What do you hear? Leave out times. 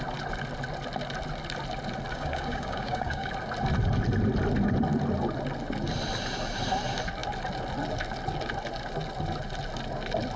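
Scuba diver breathing through a regulator underwater.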